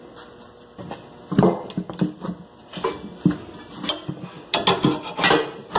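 Steel tire spoon clinking and knocking against a steel wheel rim and the tire changer's mount head as it is worked in under the tire to catch the bottom bead. Irregular metal clanks, the loudest about one and a half seconds in and another near the end.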